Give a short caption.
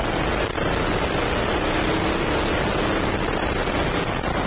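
9 hp racing kart engine running hard, heard from on board, its pitch rising and falling as it accelerates down the straights and slows into the corners, over a steady noisy hiss.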